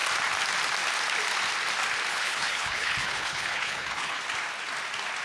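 Audience applauding, a dense, even clapping that eases off slightly near the end.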